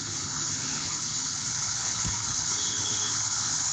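Steady hiss from a film soundtrack played through a laptop speaker, with one faint click about two seconds in.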